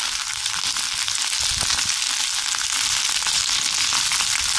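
Chopped onion, capsicum and carrot sizzling in hot oil in a kadai, stirred with a metal slotted spoon that clicks against the pan. The sizzle grows louder a little past the middle.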